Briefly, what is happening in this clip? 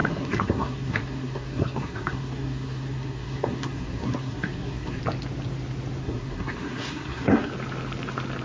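Wooden spatula stirring melting cheese in a ttukbaegi clay pot, light scrapes and taps over a steady low hum.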